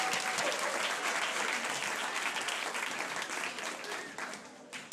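Audience applauding, many hands clapping, gradually fading and dying out about five seconds in.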